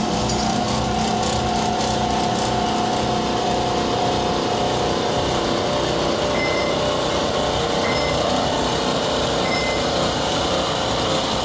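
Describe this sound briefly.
Automatic polishing machine running steadily: its motor-driven buffing and abrasive wheels spin with a constant hum and whine while a flat metal workpiece is polished against them.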